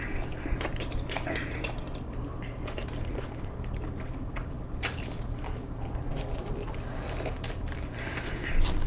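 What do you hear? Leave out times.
Mouth sounds of people sucking and chewing Toxic Waste sour hard candy, with scattered small clicks and crunches.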